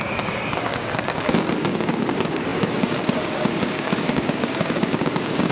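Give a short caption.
Fireworks display.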